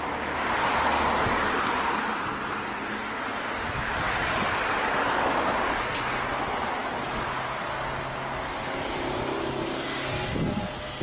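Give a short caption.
Road traffic noise from cars passing on a suburban street, the tyre and engine noise swelling and fading away several times.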